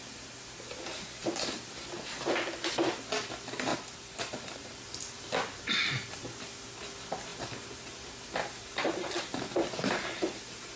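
Cardboard box parts being handled and pressed together during glue-up: scattered light taps, knocks and rustles, with a sharp knock about two and a half seconds in and a longer scraping rustle about five and a half seconds in.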